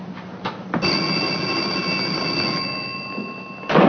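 A 1940s desk telephone bell rings once, long and steady, for about three seconds, fading slightly as it goes. A sharp knock comes at the very end.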